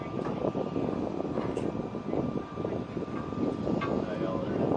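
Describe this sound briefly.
Flight-line ambience: a steady high whine over a continuous rumble from running aircraft or ground equipment, with indistinct voices and a few light knocks.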